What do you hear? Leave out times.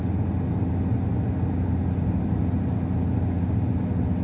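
A truck's engine drones steadily, heard from inside the cab while cruising on the highway.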